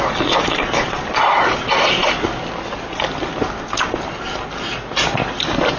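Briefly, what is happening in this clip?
Close-up eating sounds: biting into a soft, sauce-coated round of meat and chewing it wetly, with many short smacks and clicks.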